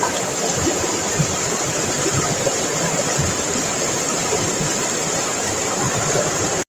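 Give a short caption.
River rapids: water rushing and splashing over rocks and boulders in a steady, even rush.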